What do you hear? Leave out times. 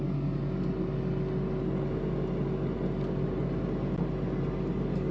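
Cosori air fryer's fan running steadily.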